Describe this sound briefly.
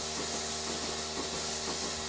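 Milking parlour machinery running steadily: the vacuum system hums and hisses while the milking units give a fast, even rhythmic pulsing.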